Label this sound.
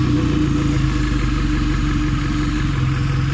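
outboard motor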